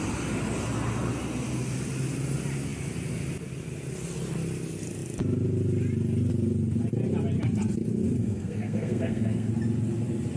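Road traffic passing on a street, a steady noise with a low hum. About halfway through it cuts abruptly to a steady low hum with voices in the background.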